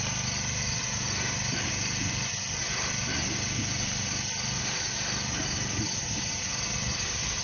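Steady low hum of the engine-driven pump on a high-volume herbicide spray rig, running while a handgun on the hose sprays brush. Occasional rustles of leaves and branches sound over the hum.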